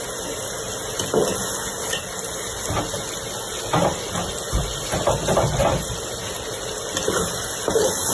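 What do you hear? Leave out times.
A slotted metal spoon stirring chicken in a metal cooking pot, with scattered clinks and scrapes against the pot over a steady sizzling hiss.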